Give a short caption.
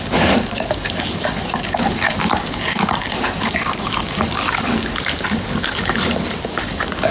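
German Shepherd dog chewing pieces of Wiener sausage fed from a hand: an irregular run of short, close chewing clicks.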